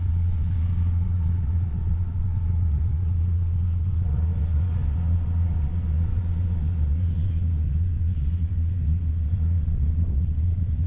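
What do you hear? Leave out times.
CSX diesel freight train.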